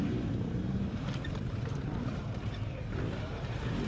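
Electric dirt bike riding off-road: the motor and drive whine rises and falls in pitch with the throttle, over heavy wind rush on the microphone, with scattered knocks and clicks from rough ground.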